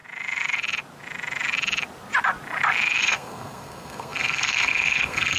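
Frogs croaking: a series of about six short, rapidly pulsed croaks, each under a second long, with short pauses between them.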